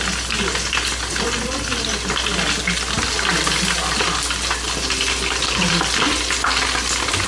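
Hot oil in a deep fryer sizzling and crackling around frying pizza rolls, with scattered small pops.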